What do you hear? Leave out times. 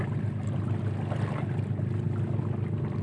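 Steady low rumble of wind on the microphone and sea surf along a rocky shore, with a few faint scattered clicks.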